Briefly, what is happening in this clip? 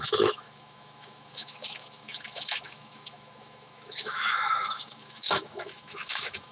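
Handling noises: rustling and scraping, broken by scattered clicks.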